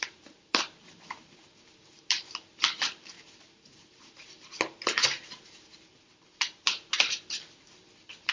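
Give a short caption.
Tarot deck being shuffled by hand.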